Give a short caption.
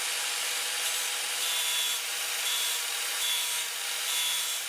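Electric angle grinder fitted with a disc rebuilt from two cracked discs, cutting steel held in a vise with a steady motor whine and a harsh grinding rasp.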